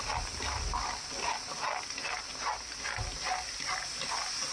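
Roasted peanuts being stirred in a hot frying pan, the nuts scraping and rattling against the pan in quick repeated strokes, about two to three a second. Under them a light sizzle as the garlic-chili seasoning liquid cooks off on high heat.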